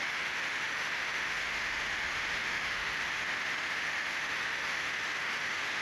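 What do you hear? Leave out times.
Heavy rain falling steadily on a pond, a dense, even hiss of drops on the water that neither rises nor falls.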